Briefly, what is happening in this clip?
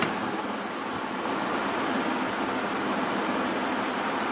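Steady background hiss of room noise.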